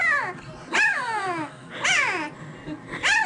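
White German Shepherd puppy, newborn with eyes still closed, whining really loud four times in a row. Each cry is high-pitched and falls in pitch. The puppy is protesting at being picked up and held.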